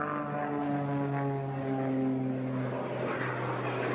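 Aerobatic biplane's piston engine and propeller droning overhead, its pitch slowly falling, the note turning rougher and noisier about three seconds in.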